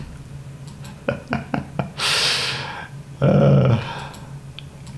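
A few quick clicks from a computer mouse or keyboard, then a long breath out and a brief hum from the person at the computer.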